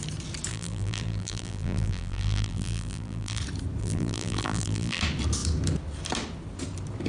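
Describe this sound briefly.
Scattered small clicks, taps and scrapes of metal screws, nuts and a screwdriver being handled on a wooden robot-arm kit.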